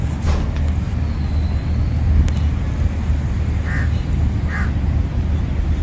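Domestic ducks give two short quacks, about four and five seconds in, over a steady low rumble.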